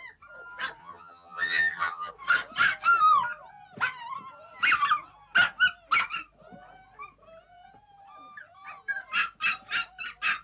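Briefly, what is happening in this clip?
A group of puppies yapping and whining together: short high-pitched yaps come thick and fast and overlap.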